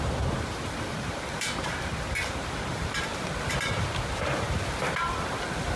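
A crowd of cats chewing raw chicken: wet chewing with sharp crunches and clicks about every second.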